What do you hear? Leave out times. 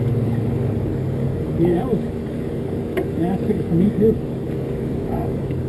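A motorboat engine running steadily with a low hum, heard over water lapping at a kayak's hull. Brief indistinct voices come and go.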